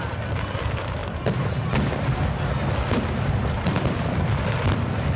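Fireworks display: aerial shells bursting overhead, irregular sharp bangs over a continuous low rumble of booms, with several bangs close together about three and a half seconds in.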